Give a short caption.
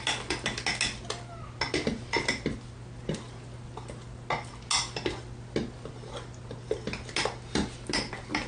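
Danish dough whisk stirring thick sourdough starter vigorously in a glass bowl: rapid, irregular clicks and knocks of the metal whisk against the bowl.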